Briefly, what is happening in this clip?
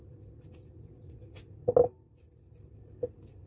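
Hands kneading and shaping soft bread dough on a silicone mat: faint scattered taps and handling sounds over a steady hum.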